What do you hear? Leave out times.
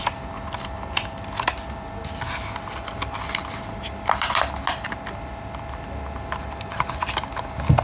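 Canon Prima Junior S Macro compact 35 mm film camera being operated: scattered plastic clicks as the film is put in and the camera is handled.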